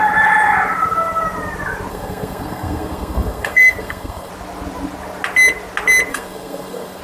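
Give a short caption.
Toshiba copier's control-panel keypad beeping as number keys are pressed in service mode.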